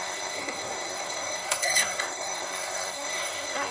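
Steady faint electrical hiss and hum from the bench setup, with one short click about two seconds in as the transformer's mains plug goes into the power strip.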